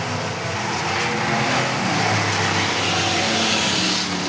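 Several short-track race car engines running hard at the same time as the cars lap the oval, their overlapping engine notes wavering up and down.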